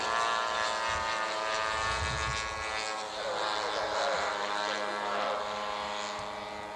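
Piston engine of a radio-controlled scale warbird model running steadily in flight, a constant pitched drone.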